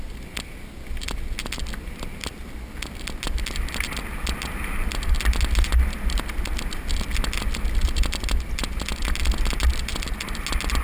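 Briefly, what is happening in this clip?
Mountain bike riding fast down a dirt singletrack: tyres scraping and crunching over the trail, the bike rattling and clicking over bumps, with wind rumbling on the camera microphone.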